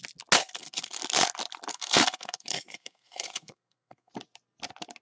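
Foil trading-card pack wrapper crinkling and rustling for about three seconds, then cards being handled and shuffled, heard as scattered small clicks and rustles.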